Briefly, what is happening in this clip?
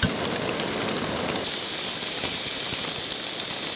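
Heavy rain falling on a camping tarp, a steady patter.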